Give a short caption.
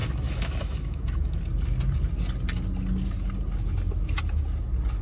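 Low steady hum of an idling car heard inside the cabin, with chewing, sips through a drinking straw and scattered small clicks of food and packaging.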